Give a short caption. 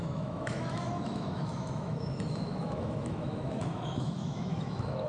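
Volleyball being played on a hardwood gym floor: sharp hits and thuds of the ball, short sneaker squeaks, and players' indistinct calls, all echoing in a large hall.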